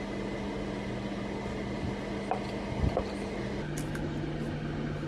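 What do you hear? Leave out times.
Steady low machine hum of room ventilation.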